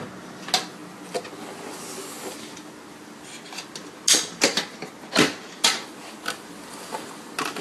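Metal wire toggle latches on a Hoover C2818 tub vacuum's steel bucket being unclipped by hand: scattered sharp metallic clicks, with a run of louder clacks about four to six seconds in as the latches snap free and the motor head is handled.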